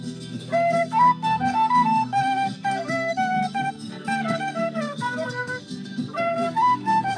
A flute player from Chile performing by the canal to a playback track.
Sunny Sunday, summer has just started, after a humid midsummer night.
Recorded on a Sony PCM100